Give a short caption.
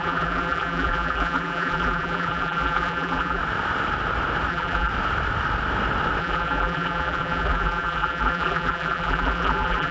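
Freefall wind roaring over a helmet-mounted camera's microphone, loud and steady.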